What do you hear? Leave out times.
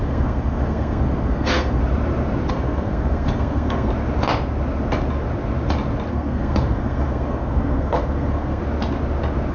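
Cox Medallion .049 glow engine being flipped over by finger without firing.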